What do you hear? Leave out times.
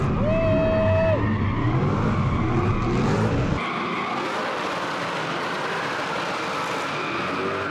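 Drift car's engine revving up and down hard while the tyres skid.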